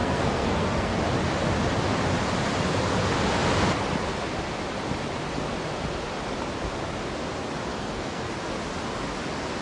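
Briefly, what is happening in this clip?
A fast-flowing mountain stream rushing over rocks.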